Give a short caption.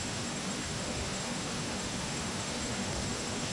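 Steady background hiss with a faint low hum and a thin high whine, growing slowly louder with no distinct events. This is room tone and microphone noise.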